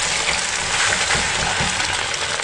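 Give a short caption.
Cracked eggs frying in bacon grease in a hot pan: a steady sizzle, with chopsticks clicking against the pan. The sizzle flares louder as more eggs, shells and all, are tipped in.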